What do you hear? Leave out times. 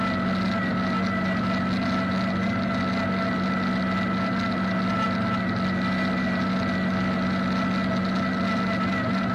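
John Deere 3940 forage harvester chopping hay behind a John Deere 4620 tractor: the tractor's six-cylinder diesel runs under steady PTO load while the harvester's cutterhead and blower spin at constant speed. The sound is an even drone with a steady high whine over it.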